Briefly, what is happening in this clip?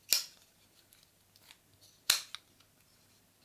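Blades and tools of old folding pocket knives being opened and snapped shut.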